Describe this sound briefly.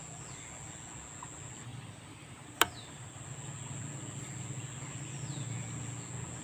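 Outdoor riverbank ambience: birds chirping on and off over a steady high-pitched whine and a low background hiss.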